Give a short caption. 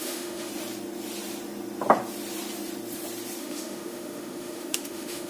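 Seal meat and vegetables sizzling in a hot cast-iron skillet, with a few light chopstick taps.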